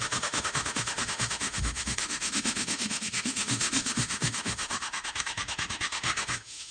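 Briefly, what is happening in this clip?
A palm rubbing rapidly back and forth over a glitter-coated cardstock panel on paper, burnishing the glitter into the double-sided adhesive tape.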